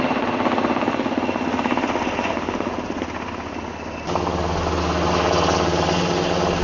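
MH-60S helicopter's fast rotor chop over turbine noise. About four seconds in, the sound cuts abruptly to a steadier low engine hum.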